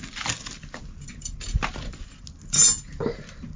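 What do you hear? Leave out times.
Metal utensils clinking and scraping against a black iron wok as curry is stirred, in sharp irregular strikes that ring briefly. The curry sizzles in the hot pan between the strikes.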